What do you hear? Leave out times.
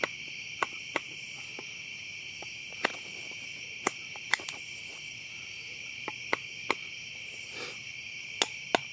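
Pine sticks being split by striking the back of a knife with a wooden baton.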